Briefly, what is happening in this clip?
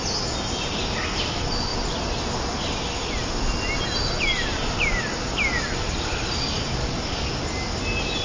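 Natural outdoor ambience: many short, high bird-like chirps scattered throughout over a steady high insect drone.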